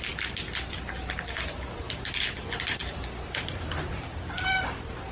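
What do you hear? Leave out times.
A small bell on a cat's collar ringing and jingling with quick light clicks as the cat moves and eats a treat from a hand.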